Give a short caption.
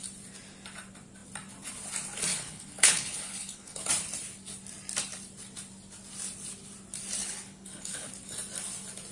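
Hardened cow-dung crust being chipped and scraped off a cloth-wrapped pot with a blue-handled tool, with irregular crunching and scraping as lumps break off and drop onto paper.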